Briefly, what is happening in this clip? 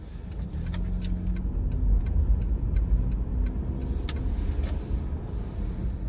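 Car driving: a steady low rumble of road and engine noise.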